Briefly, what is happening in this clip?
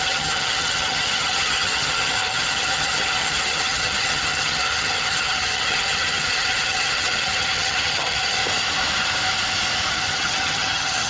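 A GWR pannier tank steam locomotive's safety valves blowing off.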